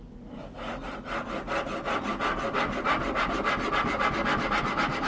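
Large kitchen knife sawing back and forth through a firm block of pressed hemp seed meal bound with honey, on a wooden cutting board. It makes a fast, even rasping that builds over about the first second and stops near the end.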